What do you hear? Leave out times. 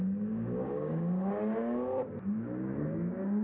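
BMW 325i E92's N52 2.5-litre inline-six, fitted with aftermarket headers, an opened-up intake and a custom stainless exhaust, accelerating hard.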